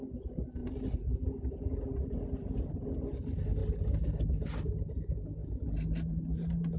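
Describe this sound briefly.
Jeep Wrangler's engine running at low, steady revs as it crawls a rough dirt trail, heard from inside the vehicle. Scattered knocks and rattles from the bouncing vehicle cut through the engine sound.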